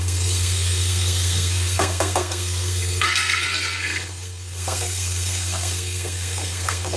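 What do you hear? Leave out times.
Onion masala sizzling in an aluminium kadhai as chopped tomatoes go in and are stirred, a metal ladle scraping and knocking against the pan.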